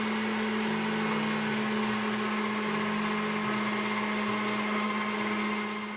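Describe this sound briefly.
Electric pasta machine's motor running with a steady hum as it cuts a sheet of fresh dough into noodles.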